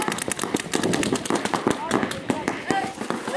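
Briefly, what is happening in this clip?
Several paintball markers firing rapid streams of shots, a dense, continuous crackle.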